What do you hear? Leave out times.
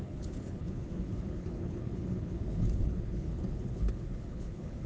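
Car driving at road speed, heard from inside the cabin: a steady low rumble of engine and tyre noise, with a few short clicks or rattles scattered through it.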